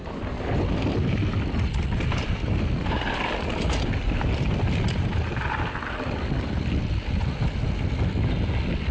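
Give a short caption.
Wind buffeting the microphone on a mountain bike descending fast, over the rolling rumble of tyres on a dirt and gravel trail, with scattered clicks and rattles from the bike over rough ground.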